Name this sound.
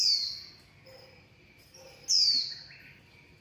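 animal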